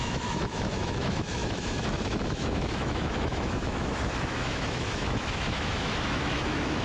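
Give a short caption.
Kart engine at racing speed heard from an onboard camera, its pitch rising and falling with throttle through the corners, largely covered by wind buffeting the microphone.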